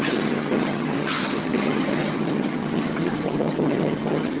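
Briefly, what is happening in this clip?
A double-deck electric regional train runs past close by, with a steady rumble of wheels on rail, clicks over the rail joints and a low hum that comes and goes.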